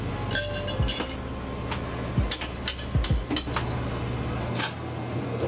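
Clinks and knocks of glassware, metal pitchers and utensils being handled at a cafe counter, a scatter of sharp irregular taps over a steady low hum of equipment.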